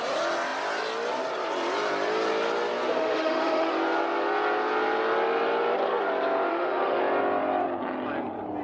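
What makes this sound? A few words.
car engine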